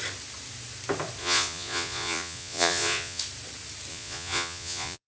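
A spoon stirring fish curry in a metal pot, scraping and clinking against the pot several times, with frying sizzle in the background. The sound drops out briefly near the end.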